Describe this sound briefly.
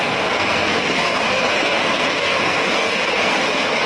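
River rapids rushing over and around boulders: a steady, even rush of whitewater.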